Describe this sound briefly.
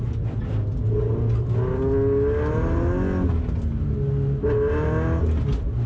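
Toyota 86 (ZN6) 2.0-litre FA20 flat-four engine heard from inside the cabin.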